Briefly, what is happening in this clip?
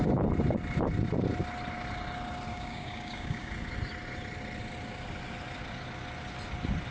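City street traffic picked up on a phone microphone: car and bus engines.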